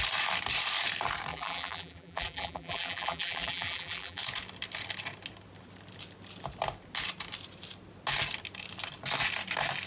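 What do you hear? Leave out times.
Small plastic beads rattling and clicking as they are scooped up by hand, sifted through the fingers and dropped into a plastic organizer box, in irregular bursts with short pauses between.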